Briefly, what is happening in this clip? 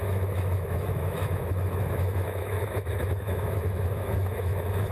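Water rushing and splashing along a stand-up paddleboard as it rides a small wave, heard through a camera mounted on the board, with a steady low rumble throughout.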